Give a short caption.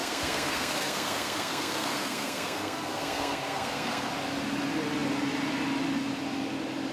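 Twin Mercury outboard motors on a rigid inflatable boat running at speed, a steady engine drone under the rush of spray and wind on the microphone.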